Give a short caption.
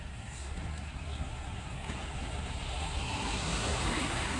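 A car drives past.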